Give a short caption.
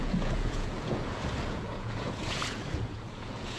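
Wind rushing over the microphone and sea water washing against a small boat's hull.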